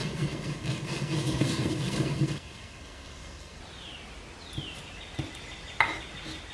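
A stick scraping and tapping as two-part epoxy is stirred on a piece of cardboard, over a steady hum; both stop suddenly about two seconds in. After that it is quiet but for a few light clicks and taps as the epoxy is worked onto a wooden handle scale, and two faint falling chirps.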